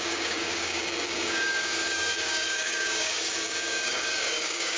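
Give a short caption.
Lightweight bandsaw running steadily and cutting slowly through a large green oak log blank, with the blank pivoted on a circle-cutting jig to saw it round. A low motor hum lies under the blade noise in the wet wood.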